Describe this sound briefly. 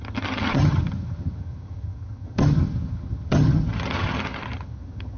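Aerial firework shells bursting in quick succession.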